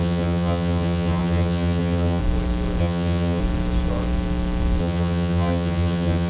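Steady electrical mains hum with a ladder of overtones, a constant buzz on the recording that does not change throughout.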